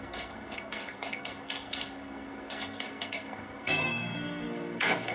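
Metal spoon clinking and scraping against an aluminium kadai as ghee is worked into hot oil: a run of quick, irregular metallic clicks, with a louder clank about four and a half seconds in.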